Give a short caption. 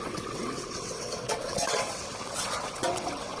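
Pork gravy boiling in a steel wok over a wood fire.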